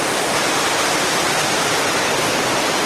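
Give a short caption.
Small river cascade rushing over a stepped weir: a loud, steady rush of falling water.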